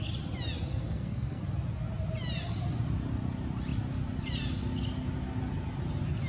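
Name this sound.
animal call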